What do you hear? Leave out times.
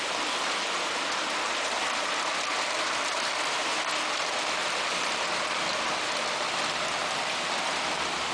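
Heavy rain pouring down: a dense, steady hiss of falling water peppered with fine pattering drop ticks, swelling a little at times.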